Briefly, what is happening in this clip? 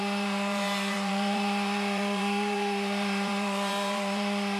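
DeWalt quarter-sheet finishing sander running at a steady pitch as it is worked over a walnut and maple board with 400-grit paper.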